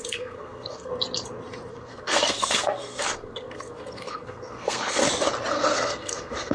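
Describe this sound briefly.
A person chewing grilled chicken close to the microphone, in scattered short spells of wet, clicky mouth noise, mixed with small handling rustles as the chicken is lifted in a cardboard takeaway box.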